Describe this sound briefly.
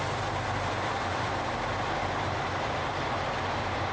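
JR Shikoku 2000 series diesel railcar pulling out, its diesel engines running steadily under the rumble of the train.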